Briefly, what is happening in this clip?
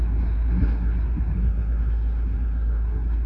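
Engine of a rail-mounted track maintenance vehicle running as it moves away along the line, slowly fading, under heavy wind rumble on the microphone.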